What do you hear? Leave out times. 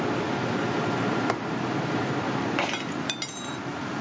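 Steady rushing background noise of a restaurant kitchen, with a few sharp metal clinks.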